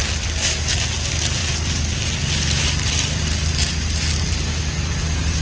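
Steady low rumble of wind buffeting the microphone, with faint scattered crackles over it.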